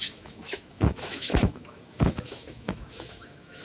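Footsteps on a concrete walkway: a few separate steps about half a second apart, the loudest a little past two seconds in.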